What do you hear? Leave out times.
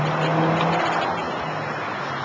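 Road traffic: a steady rush of passing vehicles that swells and fades.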